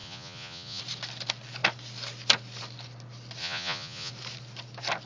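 Paper rustling and light taps and clicks as the pages and tucked-in paper pieces of a handmade journal are handled, with a few sharper clicks about one and a half seconds in and again near the end, over a steady low hum.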